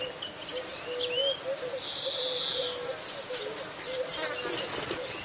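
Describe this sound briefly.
Steady, wavering buzz of flying insects.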